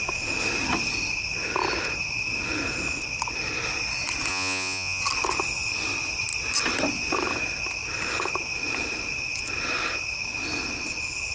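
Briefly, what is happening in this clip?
Steady night chorus of crickets and other insects, two continuous high trills, over a regular pulsing call of frogs.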